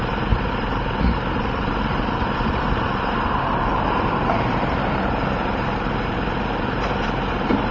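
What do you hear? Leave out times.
Steady engine hum of an idling vehicle, even throughout.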